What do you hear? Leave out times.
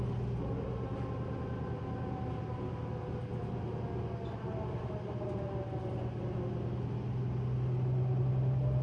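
Cabin sound of a 2004 New Flyer DE40LF diesel-electric hybrid bus under way: a steady low drone from the Cummins ISL diesel, with the Allison hybrid drive's whine rising and falling as the bus speeds up and slows.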